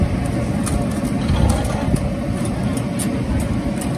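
Steady low roar of a street-stall deep-fryer setup, with light clicks of metal tongs and chopsticks against the wire rack and wok.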